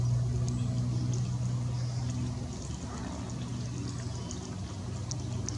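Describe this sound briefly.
A steady low hum with faint scattered high ticks and crackle over it; no bird calls.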